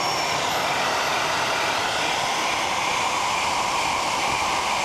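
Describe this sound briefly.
TS-21 gas-turbine starter run as a small turbojet on solvent degreaser as fuel, running steadily: an even jet roar with a faint high whine.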